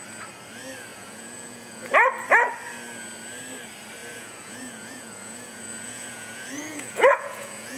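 Electric RC plane's Axi 2208/26 brushless motor and 9x5 propeller whining as the plane hovers, its pitch wavering up and down over and over. A dog barks twice in quick succession about one and a half seconds in, then once more about six and a half seconds in.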